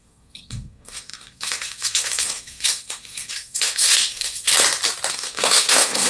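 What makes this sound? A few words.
card pack wrapper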